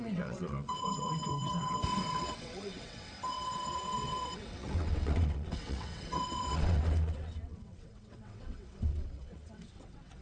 Soundscapes > Urban
Budapest metro M1 historic 1 interier
Historical subway train in Budapest